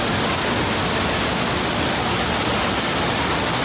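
Steady rushing and churning of water in a wave pool, an even roar with no breaks.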